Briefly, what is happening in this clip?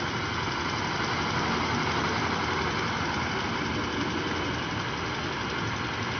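Automatic lawn sprinklers spraying water over grass and a parked car, a steady hiss.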